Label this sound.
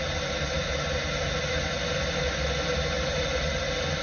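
pink noise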